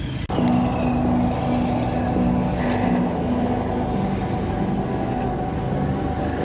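Dodge Neon SRT-4s' turbocharged 2.4-litre four-cylinder engines running as the cars roll slowly past. The sound comes in suddenly about half a second in and then holds steady, its pitch shifting in small steps.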